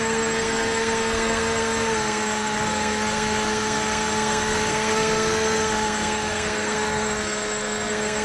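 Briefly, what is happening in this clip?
Model plane's electric motor and propeller running in flight, picked up by the tiny built-in microphone of a keychain camera on the wing: a steady buzzing whine over rushing wind noise. The whine shifts slightly in pitch a few times as the motor speed changes.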